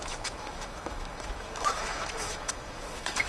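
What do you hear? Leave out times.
Badminton rally.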